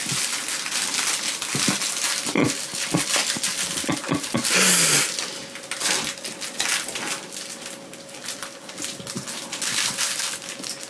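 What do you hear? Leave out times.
Rustling and crinkling of a plush zebra toy being tugged and shaken by a puppy.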